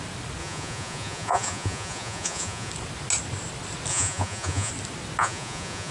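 Clicks from someone working a computer while a web page list is scrolled: three sharp single clicks about two seconds apart, with a few softer ticks and a brief faint rustle between them, over near silence.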